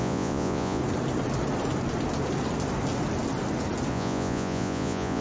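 Heavy rain and wind of a severe thunderstorm: a steady, unbroken rushing with no distinct thunderclap.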